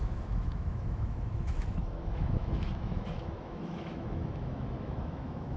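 Steady low rumble of wind buffeting the camera's microphone outdoors, with a few faint clicks.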